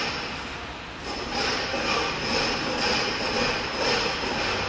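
Thin-blade slitter scorer zeroing its slitting-blade and scoring-wheel holders after power-up: steady mechanical running noise from the positioning drives, swelling and easing about once a second.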